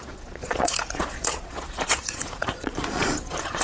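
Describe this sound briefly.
Close-miked eating sounds: steady chewing with crunching and wet mouth clicks, broken by several loud slurps of noodles and broth.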